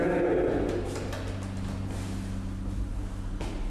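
A woman's voice for about the first second, then a steady low electrical hum with a few faint ticks.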